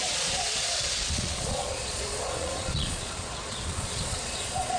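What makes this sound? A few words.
sizzling food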